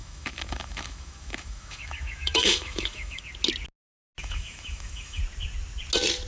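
Metal spatula scraping and clacking against an aluminium wok as stir-fried frogs are scooped out, with two sharper clacks about two and a half seconds in and near the end. A faint rapid chirping sounds in the background, and the sound cuts out for a moment just after four seconds.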